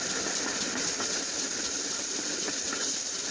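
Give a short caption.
Steady rushing hiss of a train under way behind a GWR Manor-class steam locomotive, heard from a carriage window just behind the engine. Faint ticks come and go, but no distinct exhaust beats stand out.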